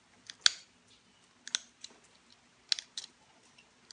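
A run of short, sharp clicks as a metal-tipped pressure tool pops small flakes off the edge of a stone point while notching it; the loudest click comes about two-thirds of a second in.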